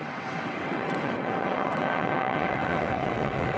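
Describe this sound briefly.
Boeing 787-8 Dreamliner's twin turbofan engines at takeoff thrust as it climbs out.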